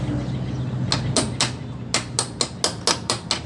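A run of about ten sharp metal taps, roughly four a second, then a faint last one: the rocker-arm pin being tapped into the cylinder head of a Yamaha Mio M3, a tight fit.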